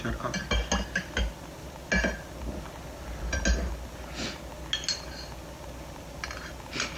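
Spoons clinking against ceramic coffee mugs while stirring in creamer: a quick run of light clinks in the first second and a half, then single clinks every second or so.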